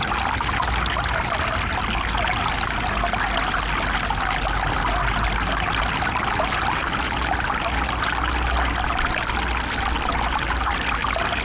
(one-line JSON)
{"title": "Mestni park, Maribor - water inflow, pond", "date": "2017-03-31 15:30:00", "description": "Maribor, Mestni park, water flows from a small canal into a pond\n(Son PCM D50 inernal mics)", "latitude": "46.56", "longitude": "15.65", "altitude": "283", "timezone": "Europe/Ljubljana"}